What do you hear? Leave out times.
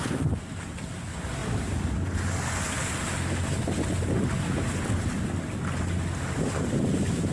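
Wind buffeting the microphone over water rushing past the hull of a catamaran under way, with a steady low hum from the boat.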